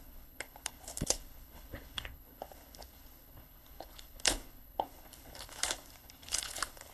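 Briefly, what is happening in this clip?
Trading cards and card boxes being handled on a tabletop: intermittent crinkling and tearing of paper and plastic packaging, with scattered light clicks and taps.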